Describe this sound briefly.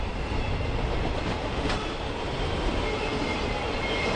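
Railroad cars of a passing train rolling by at close range: a steady, loud rumble and rattle of wheels on the rails, with a few sharp clicks.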